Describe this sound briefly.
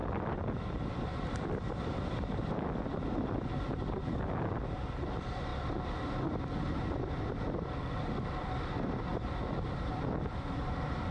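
Steady wind rushing over the microphone of a camera riding along on a road ride.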